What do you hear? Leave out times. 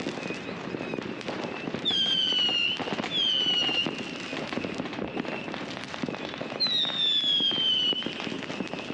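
Many fireworks and firecrackers going off at once across a neighbourhood: a continuous crackle of small bangs over a low rumble.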